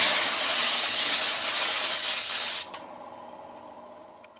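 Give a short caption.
Paint spray gun hissing as it sprays high-build primer, in long passes that stop and start as the trigger is released.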